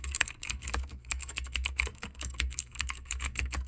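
Rapid typing on a computer keyboard, many keystrokes a second, over a steady low hum.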